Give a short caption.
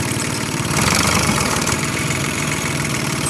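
Fiat 480 tractor's three-cylinder diesel engine running steadily at low revs.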